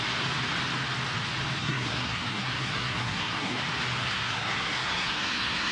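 H0-scale model train running on the layout track: a steady rushing hiss of wheels on rails with a low hum beneath.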